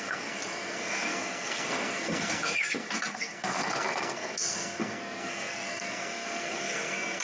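Injection moulding machine running with a steady hum, broken by a cluster of knocks and clanks around the middle and another sharp knock near the end.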